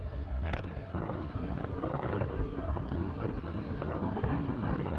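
Steady rush of wind buffeting the microphone while riding a motorcycle.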